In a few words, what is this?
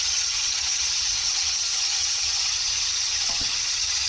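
angle grinder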